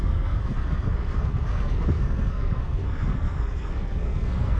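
Wind buffeting the camera's microphone on a boat: a steady low rumble with a fainter hiss above it.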